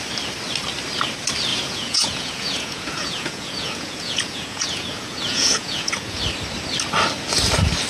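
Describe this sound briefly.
Eating with chopsticks from a ceramic bowl: irregular sharp clicks and wet smacks from the chopsticks and chewing, with faint bird chirps in the background.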